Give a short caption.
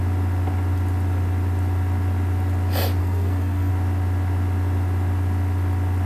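A steady low hum.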